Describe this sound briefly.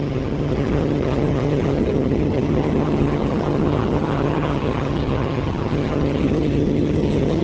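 Ocean surf breaking and washing up a sandy beach, with wind buffeting the microphone, in a steady loud rush.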